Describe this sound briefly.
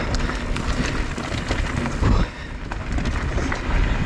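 Mondraker Crafty Carbon R electric mountain bike descending a dirt trail: steady wind buffeting the microphone with tyres rolling over dirt, and the bike rattling over bumps with occasional sharp knocks.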